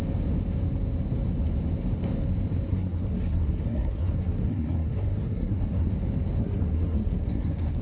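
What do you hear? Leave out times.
Cabin noise of an Airbus A320-family airliner on its takeoff roll, heard from a seat over the wing: the jet engines at takeoff power and the runway rumble make a loud, steady low roar with a faint hum above it.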